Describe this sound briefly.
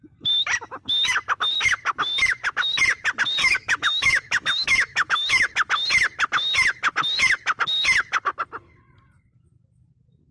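Grey francolin calling: a few single shrill notes.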